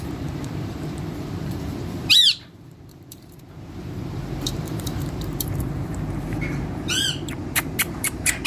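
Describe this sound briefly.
Caged rose-ringed (Indian ringneck) parakeets squawking and chirping.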